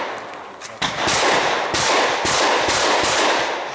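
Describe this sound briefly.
Shotgun firing in rapid strings of shots.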